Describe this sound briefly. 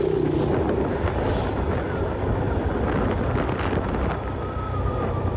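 A vehicle driving along a paved road: a steady engine hum with a faint whine that drifts up and down with speed, over a low rumble.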